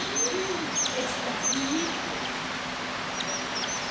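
Otters giving short, high-pitched chirps that fall in pitch, repeated several times in the first couple of seconds and again in a quick run midway. Low voices can be heard underneath in the first two seconds.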